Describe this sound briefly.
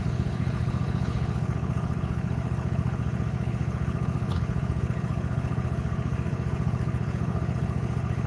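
Billy Goat trailer-mounted leaf loader's engine and fan running steadily with the hose not yet picking up leaves, a constant even drone.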